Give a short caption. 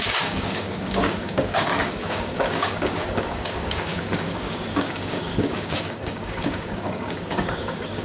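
Washed rice tipped from a plastic container into a stainless steel pot.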